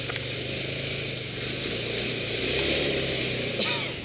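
An off-road vehicle's engine running under load as the vehicle is towed with a strap and pushed through a muddy rut, a little louder around three seconds in. A single sharp knock near the end.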